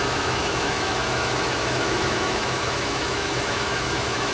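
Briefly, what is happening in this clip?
Bridgeport vertical milling machine running, its spindle motor fed by a variable frequency drive: a steady machine hum with several constant whining tones over a noisy hiss.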